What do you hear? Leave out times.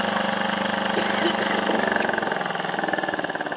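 An engine running steadily.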